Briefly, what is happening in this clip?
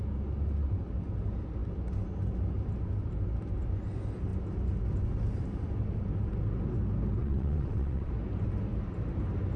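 Car cabin road noise while driving: a steady low rumble of tyres and engine.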